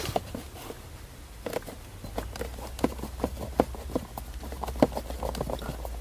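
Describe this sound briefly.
Phillips screwdriver turning out the screw that holds a blower motor resistor: a long run of small irregular clicks and scrapes.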